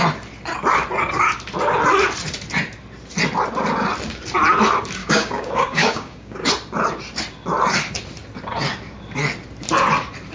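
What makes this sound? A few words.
dog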